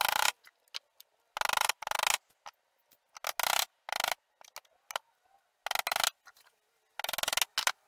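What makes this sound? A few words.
hammer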